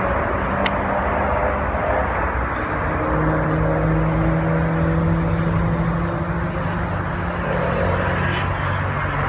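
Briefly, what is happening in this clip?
A car engine running.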